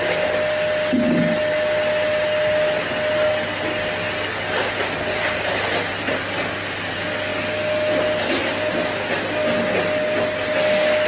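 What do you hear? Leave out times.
Vacuum cleaner running steadily with a constant whine, and a few short knocks and bumps as it is worked around.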